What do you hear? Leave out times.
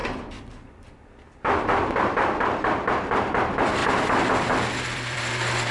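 Sectional metal garage door rolling along its tracks.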